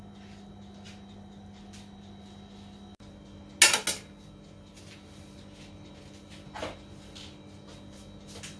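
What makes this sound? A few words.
metal bowl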